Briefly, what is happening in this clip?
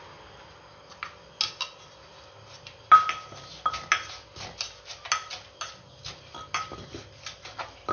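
Wooden pestle pounding shredded green mango in a clay mortar for som tam, each stroke a sharp knock with a short ring.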